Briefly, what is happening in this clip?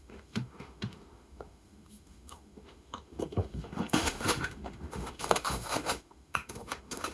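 A person chewing and biting into food close to the microphone, faint, with sharp crunchy bites. The chewing comes in two busier spells, with scattered crunches between them.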